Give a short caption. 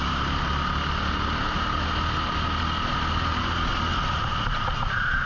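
A 14 hp rental kart engine running steadily, its note rising and falling a little.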